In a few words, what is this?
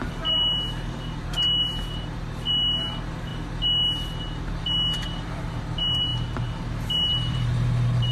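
backup alarm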